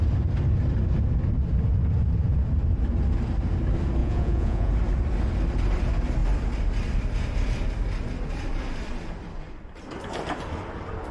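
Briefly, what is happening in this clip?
Tram pulling away.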